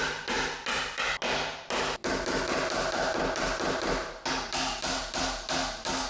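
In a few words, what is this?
hammer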